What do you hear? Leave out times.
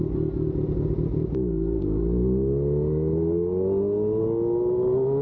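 Kawasaki Z1000 motorcycle's inline-four engine running at a steady speed.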